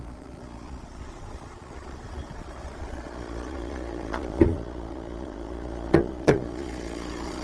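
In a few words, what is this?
van engine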